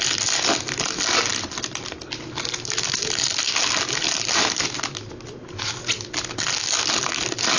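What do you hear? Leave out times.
Foil trading card packs being torn open and crinkled by hand, the wrappers rustling in repeated irregular bursts.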